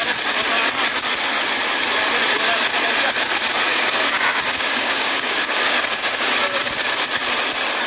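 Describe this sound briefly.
Steady rush of a shallow river flowing over rocks, with splashing from tilapia thrashing in a cast net as it is dragged through the water.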